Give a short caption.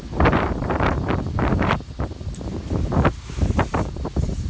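Strong gusty wind buffeting the microphone, with a large canvas tarp awning flapping and snapping in the gusts.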